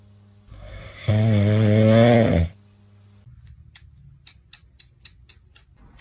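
A dog sleeping on its back snoring, one loud, long, rasping snore about a second in. Then a run of quick soft clicks from a cat licking its paw.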